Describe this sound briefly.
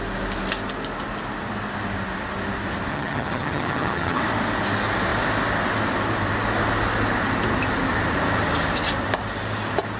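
Melted fat and egg-and-cabbage batter sizzling on a flat-top griddle, with scattered metal clicks of tongs and a steel pitcher, over a steady hum of street traffic.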